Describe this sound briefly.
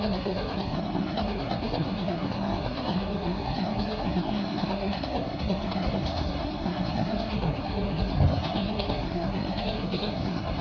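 Long freight train hauled by an electric locomotive crossing a steel railway bridge: a steady, continuous rumble of wagons rolling over the girders.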